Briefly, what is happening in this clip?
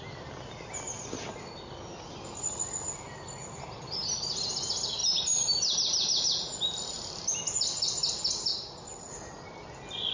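Small birds chirping and calling.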